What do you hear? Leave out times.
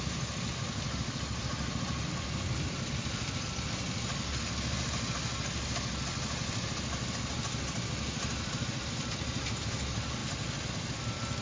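Concrete mixer truck's diesel engine running steadily while the truck discharges concrete down its chute.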